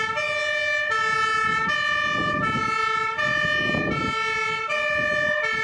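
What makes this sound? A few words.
fire engine siren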